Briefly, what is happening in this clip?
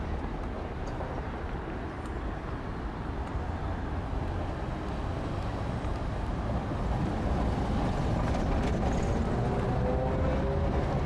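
City street traffic: cars and a trolleybus passing through a busy roundabout, a steady low rumble of engines and tyres.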